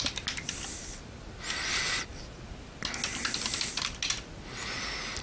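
Typing on a computer keyboard: quick runs of key clicks near the start and again around three to four seconds in, with short soft hissing sounds between the runs.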